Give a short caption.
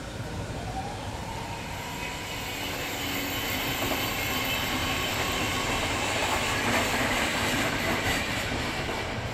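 Swiss SBB passenger train of coaches rolling past on curved track, the wheels rumbling with a thin high squeal on the curve.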